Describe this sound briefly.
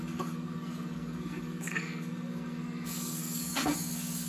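Countertop microwave oven running: a steady, even hum, broken by a few short, sharp clicks.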